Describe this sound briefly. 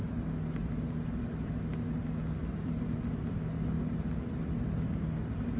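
Steady jet-airliner rumble heard inside an Airbus A380 cabin, a low drone with a few steady hum tones.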